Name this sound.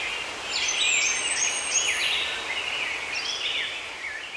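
bird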